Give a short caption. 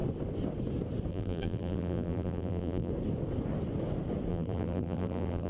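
Wind buffeting the microphone of a cyclist's camera on a fast road descent at about 32 mph: a steady, loud, low rushing.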